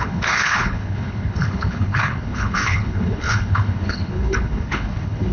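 Scattered light clicks and scratches, irregularly spaced, from a cat pawing and nosing at toys on a tiled floor, with one louder rustle just under half a second in.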